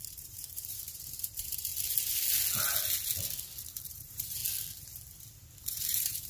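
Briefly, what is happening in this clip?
Dry fallen leaves rustling and crunching as a person kneels and works by hand on a stick-frame camp chair.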